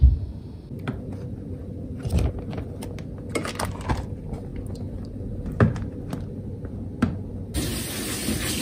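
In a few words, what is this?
kitchen sounds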